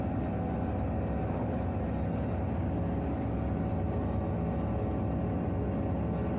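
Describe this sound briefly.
Irisbus Citelis 18 articulated bus's Iveco Cursor 8 diesel engine running at a steady pitch, with no revving.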